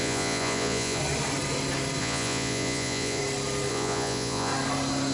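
Steady electrical hum of a Mini Melts ice cream vending machine, a few held low tones over a faint hiss, while its robotic arm lifts a cup from the freezer.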